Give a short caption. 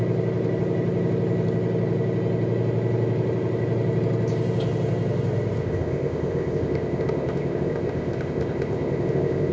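2021 Nova Bus LFS hybrid city bus heard from on board while it drives: the drivetrain runs under a steady whine over dense road and engine rumble.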